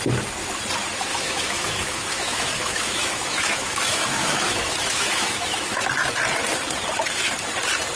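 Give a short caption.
Shallow stream trickling over stones, with occasional scrapes and knocks of hand tools working wet concrete.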